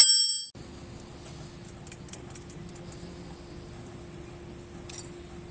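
Thin stainless-steel vanes of a turbine roof ventilator clinking and ringing as they are handled, cut off suddenly about half a second in. After that, only a few faint clicks of small metal parts over a faint steady hum.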